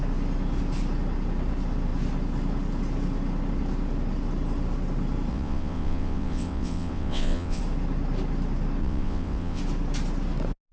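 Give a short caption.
MAN NL202 city bus's D08 diesel engine running steadily, heard from inside the bus, with a few light clicks and rattles.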